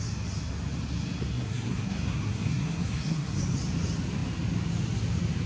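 Steady low engine drone of nearby motor traffic, with a few short high hissy sounds every couple of seconds.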